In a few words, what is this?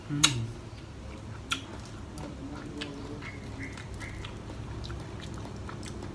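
chewing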